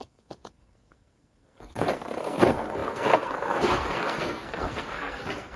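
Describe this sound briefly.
Footsteps crunching in snow: a few faint scattered crunches, a brief silence.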